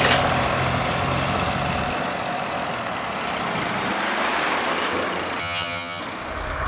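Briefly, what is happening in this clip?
Vintage tractor engines running as the tractors drive past one after another. The engine noise swells as each tractor comes close and fades as it moves off.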